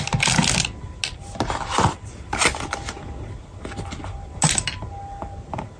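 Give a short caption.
Tomica toy and its cardboard box being handled.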